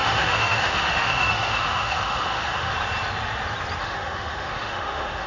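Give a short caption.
JR Shikoku 7200 series electric train running past on the rails.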